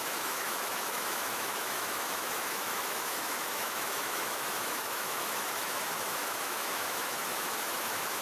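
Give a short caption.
Fast, riffled stream water rushing in a steady, even wash.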